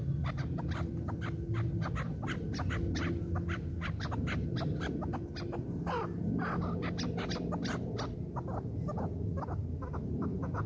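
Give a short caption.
Chukar partridges calling.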